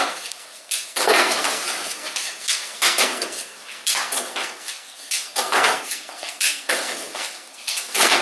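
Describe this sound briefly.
Hand-pulled candy being worked.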